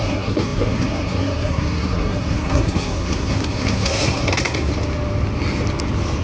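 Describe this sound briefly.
Steady low rumble and hum inside a double-decker train carriage, with several sharp knocks and bumps from passengers moving through the aisle with their bags.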